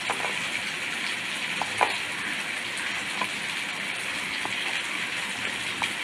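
Steady sizzle of onions and whole spices frying in coconut oil, with a few light knife taps on a wooden cutting board as a block of paneer is cut into cubes.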